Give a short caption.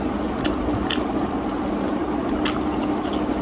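Close-up eating sounds: chewing and mouth smacks, with fingers squishing and mixing rice on a plate, over a steady low hum.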